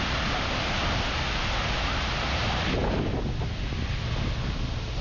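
Rushing water of Skógafoss waterfall, with cold wind buffeting the microphone in a low rumble. About halfway through, the high hiss of the water drops away abruptly, leaving mostly the wind rumble.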